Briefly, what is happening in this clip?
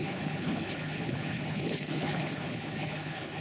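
Background noise of a large sports hall with a standing crowd: a low rustle and shuffle over a steady hum.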